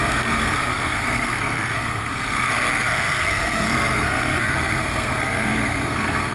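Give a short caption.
ATV (quad bike) riding at speed on a muddy dirt road: steady wind rush on the microphone over the running engine.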